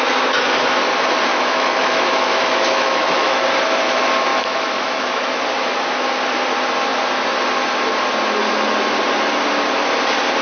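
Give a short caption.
Large gantry-type machine tool running.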